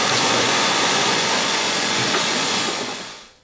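Loud, steady white-noise hiss that switches on abruptly and fades out near the end: courtroom masking noise covering a bench conference.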